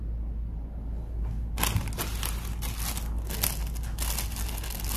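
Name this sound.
packaging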